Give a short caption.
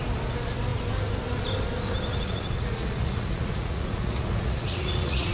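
A colony of honey bees buzzing around an open hive box as a steady, wavering hum, swelling briefly a couple of times.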